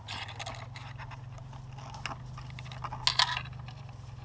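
Close rustling and scraping of clothing, gear and twigs as someone shifts position on the forest floor, with a few louder scrapes about three seconds in and a single sharp click near the end, over a steady low hum.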